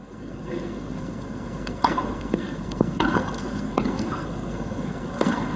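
Tennis rally: rackets striking the ball back and forth, heard as a string of sharp pops roughly a second apart, five clear hits in all.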